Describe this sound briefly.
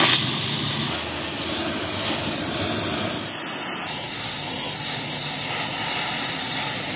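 Gas torch flame hissing steadily as it heats the pipe wrench's steel jaw red-hot for hardening.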